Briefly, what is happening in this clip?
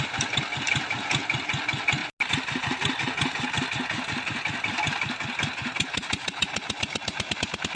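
Single-cylinder diesel engine of a two-wheel power tiller running loud and steady, a fast even chugging of firing strokes.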